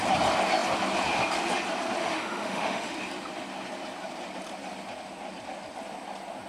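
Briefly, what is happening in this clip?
Conventional Indian Railways EMU local train passing at speed: a loud running rumble with its wheels clattering over the rail joints.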